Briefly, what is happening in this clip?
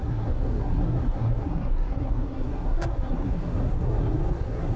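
A car driving in the rain, with a steady rumble of engine and tyres on the wet road.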